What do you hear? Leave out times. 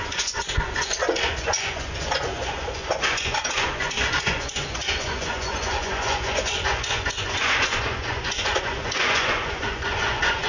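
Hand sanding of carved wooden pieces clamped in a row in a jig: a wooden sanding block is rubbed back and forth over them in repeated rough scratching strokes, with frequent knocks of wood on wood.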